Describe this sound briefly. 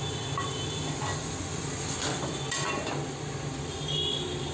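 Scattered light taps and scrapes of a paper plate and a wooden spatula against a nonstick kadhai as crumbled paneer is tipped into melted ghee and stirred, over a steady low hum.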